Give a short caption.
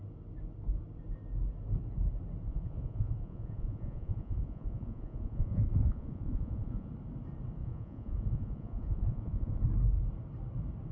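Low rumble of moving vehicles heard from inside a car's cabin, with a streetcar running alongside on its rails.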